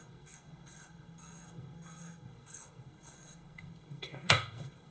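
Seiko 6139 automatic movement being wound by a thumb pushing its exposed rotor round, in repeated short scratchy strokes about three a second. A sharp click about four and a half seconds in is the loudest sound.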